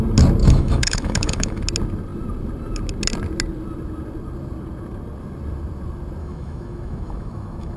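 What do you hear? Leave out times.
Bicycle riding over a brick sidewalk: a steady low rumble of tyres and wind on the microphone.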